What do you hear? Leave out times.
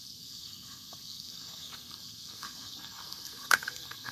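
Steady evening insect chorus, a high even hiss.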